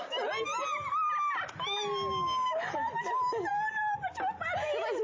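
Excited voices shouting and squealing, with several long drawn-out cries overlapping one another.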